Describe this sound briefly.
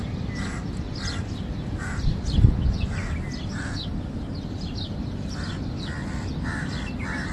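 Birds chirping and calling over a steady low background rumble.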